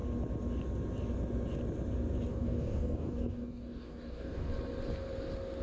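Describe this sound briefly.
Steady low engine drone with wind buffeting the microphone.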